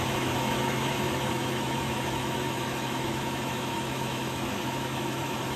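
Electric countertop food processor running steadily, its blade chopping and puréeing a tomato pesto with nuts and cheese. It is switched off near the end, and the motor begins to wind down.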